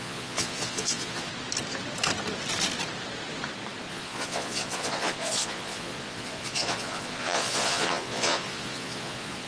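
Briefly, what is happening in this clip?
Wood fire in a folding fire pit crackling, with irregular sharp pops over a steady hiss.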